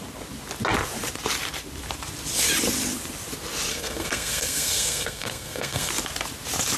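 Pages of a handmade paper journal being handled and turned: a sharp tap about half a second in, then soft swishes of paper sliding and rustling, with small ticks between them.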